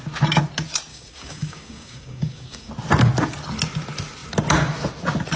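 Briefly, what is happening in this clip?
Packed dirt and manure being scraped and picked out of the sole of a shod horse's hoof: irregular scraping, clicks and dull knocks of the tool against the hoof and the steel shoe.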